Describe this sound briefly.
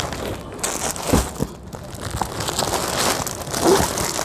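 Clear plastic packaging crinkling and rustling as a bundle of plastic-wrapped garment sets is handled, in irregular bursts with a few sharper, louder crackles.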